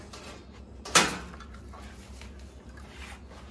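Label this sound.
zip tie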